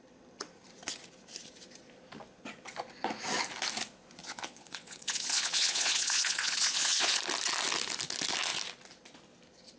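A booster pack's foil wrapper crinkling loudly in the hands for about three and a half seconds, after a few soft taps of cards laid on a play mat.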